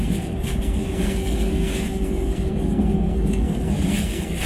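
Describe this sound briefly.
Steady low rumble inside an airliner's cabin on the ground before takeoff.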